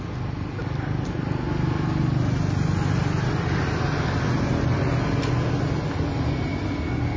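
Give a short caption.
Road traffic: a steady engine rumble with vehicles passing by.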